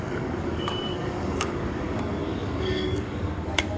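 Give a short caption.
Steady low background rumble with a few sharp metallic clinks.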